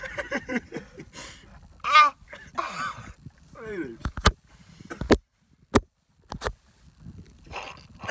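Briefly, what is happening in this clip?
Indistinct, mumbled talk close to the microphone.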